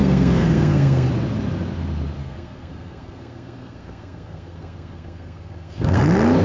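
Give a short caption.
John Deere garden tractor engine running, with repeated rising-and-falling pitch as the throttle changes.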